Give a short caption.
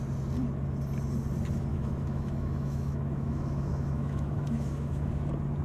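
Steady engine and road noise inside a moving car's cabin, a low even hum.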